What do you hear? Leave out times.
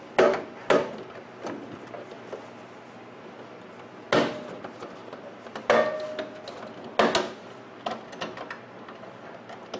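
Irregular plastic clicks, knocks and short scrapes from hands and a flathead screwdriver working on a microwave oven door, prying its plastic inner cover off its clips.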